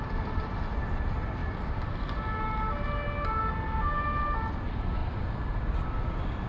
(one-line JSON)
{"title": "Place de la Concorde, Paris, France - (382) Traffic at Champs-Élysées", "date": "2018-09-27 16:53:00", "description": "Recording from Place de la Concorde - heavy traffic horns and sirens at Champs-Élysées.\nrecorded with Soundman OKM + Sony D100\nsound posted by Katarzyna Trzeciak", "latitude": "48.87", "longitude": "2.32", "altitude": "33", "timezone": "Europe/Paris"}